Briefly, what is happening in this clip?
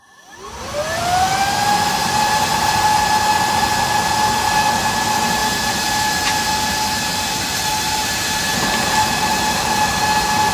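San Ace 6000 RPM axial fan powered up at 12 V.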